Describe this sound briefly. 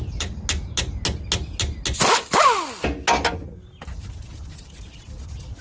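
Outer tie rod end being spun off the threads of the inner tie rod by hand, metal rasping and clicking on the threads: a quick run of clicks.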